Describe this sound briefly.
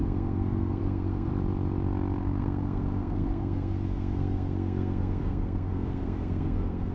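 Hawk 250 dual-sport's single-cylinder four-stroke engine running under way at a steady cruise, its note holding nearly constant.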